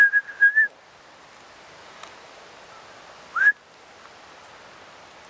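A person whistling: a quick run of level, high whistles lasting about a second, then a short rising whistle about three seconds later.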